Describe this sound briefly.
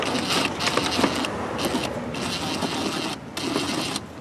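Cordless DeWalt drill driver whirring in several short runs as it backs out the screws of a plastic engine airbox lid.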